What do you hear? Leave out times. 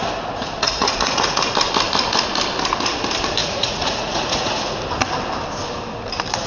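Airsoft gunfire.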